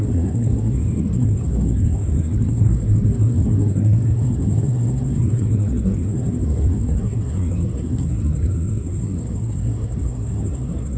Waterfront Park, Beach at night, The sound of aircraft flying
Zoom H2n MS + XY
4 September 2014, ~20:00